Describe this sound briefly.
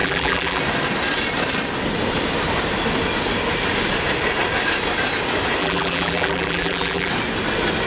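Empty coal hopper cars of a freight train rolling past at speed: a steady, unbroken noise of steel wheels running on the rails.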